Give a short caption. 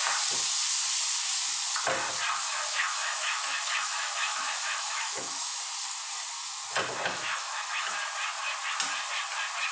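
Oil sizzling in a frying pan with a steady hiss, while a spatula scrapes and taps against the pan in three spells of stirring.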